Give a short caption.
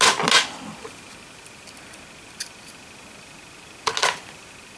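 Sharp clicks and clacks of small RC car parts and hand tools being handled and set down on a plastic parts tray.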